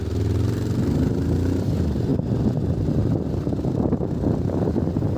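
Motorcycle engine idling steadily, then pulling away about one and a half seconds in; its running turns rough and uneven, mixed with wind buffeting the microphone once the bike is moving.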